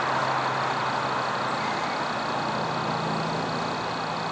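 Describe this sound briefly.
Distant vehicle noise.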